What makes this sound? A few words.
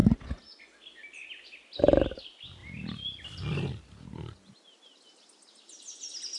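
big cat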